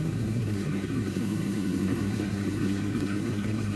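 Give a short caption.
A few sharp clicks.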